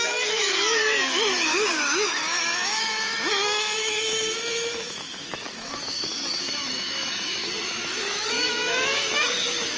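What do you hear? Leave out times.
Several 1/10-scale nitro RC cars racing, their small two-stroke engines giving a high-pitched whine. The overlapping engine notes rise and fall repeatedly as the cars accelerate and brake around the track.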